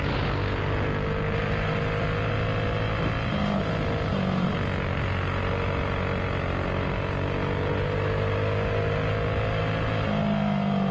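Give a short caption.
Racing kart's single-cylinder four-stroke engine heard from on board, running hard at high revs.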